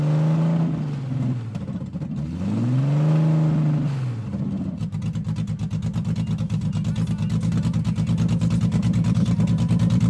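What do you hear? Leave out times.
2012 Infiniti G37's swapped-in VQ37VHR V6, running with no exhaust fitted, is cranked by its starter on a test start.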